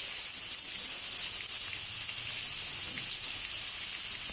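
Sliced onions frying in hot oil in a pan: a steady sizzle peppered with small crackles and pops. It cuts off suddenly near the end.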